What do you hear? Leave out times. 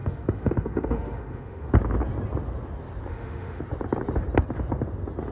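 Distant aerial firework shells bursting in a string of booms and crackles over a steady low rumble.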